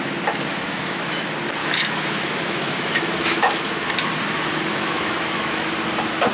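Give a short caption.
Cleaver chopping roast pork belly on a thick round wooden chopping block.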